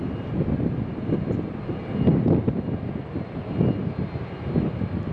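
Jet engines of a KLM Airbus A330 taxiing and turning at low thrust: an uneven low rumble with a faint steady high whine.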